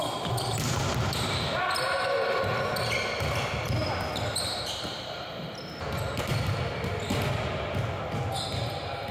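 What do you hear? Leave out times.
Indoor volleyball rallies: sharp smacks of hands on the ball and the ball hitting the hardwood floor, echoing around a large gym, with players shouting and calling between hits.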